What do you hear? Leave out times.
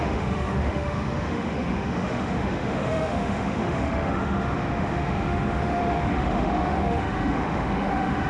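Odakyu 3000 series electric train heard from inside a motor car as it pulls away from a station: the Mitsubishi IGBT inverter and traction motors give a whine of several tones climbing steadily in pitch as it accelerates, over the rumble of wheels on rail.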